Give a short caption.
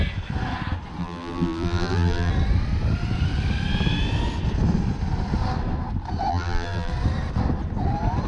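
Radio-controlled car heard from a camera mounted on it: the drivetrain whines, rising and falling in pitch again and again as it speeds up and slows. Under the whine is a heavy, constant rumble of the tyres on the rough tiled surface.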